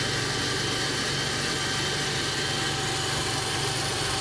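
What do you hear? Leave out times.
Cummins Onan RV QG7000 gasoline generator catching and running steadily, a steady thin whine over its hum.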